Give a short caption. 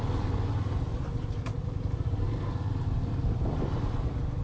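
Motorcycle engine running steadily at an even speed while riding.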